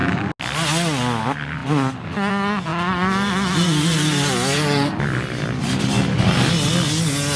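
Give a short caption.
2014 TM 250 two-stroke motocross bike engine revving hard and dropping back over and over as it is ridden around the track, its pitch rising and falling with each burst of throttle.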